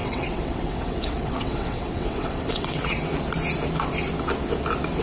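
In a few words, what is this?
fork on plate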